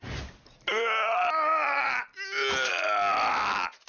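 A voice groaning: a brief sound, then two long drawn-out groans of a second and more each, the pitch wavering, the second one higher.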